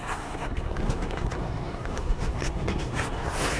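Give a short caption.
Ultralight folding camp chair being put together by hand: the nylon seat fabric rustles and swishes, and the frame poles click and rattle as the seat's corners are worked over the pole ends, with shuffling on dry leaf litter.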